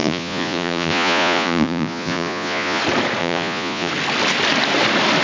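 Small waves washing up and draining back over a beach of coral rubble, with wind buffeting the microphone. A few sharp clicks in the first half.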